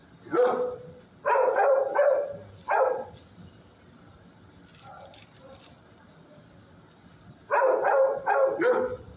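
Dog barking in short, sharp barks: a single bark about half a second in, a quick run of four, a pause of several seconds, then another quick run of four near the end.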